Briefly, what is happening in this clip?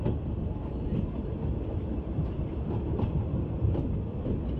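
Narrow-gauge (2 ft) passenger train running slowly along the track, heard from inside an open carriage: a steady rumble of wheels on rail with scattered, irregular clicks and knocks.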